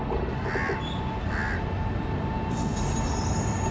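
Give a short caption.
Train running slowly: a steady low rumble with a steady whine, from a WAP-7 electric locomotive shunting empty passenger coaches.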